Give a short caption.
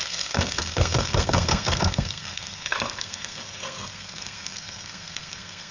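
Soaked, washed basmati rice tipped into hot oil with frying onions and spices.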